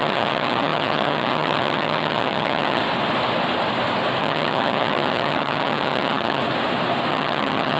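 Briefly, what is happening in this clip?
Heavy rain pouring down steadily onto wet concrete paving and large garden leaves.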